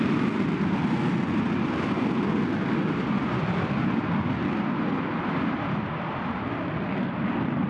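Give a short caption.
Eurofighter Typhoon's twin EJ200 jet engines at takeoff power as it rolls down the runway and lifts off.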